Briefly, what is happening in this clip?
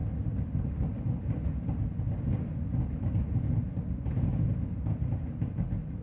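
Distant aerial fireworks barrage: many booms blurring into a continuous rolling rumble, with faint crackle above it.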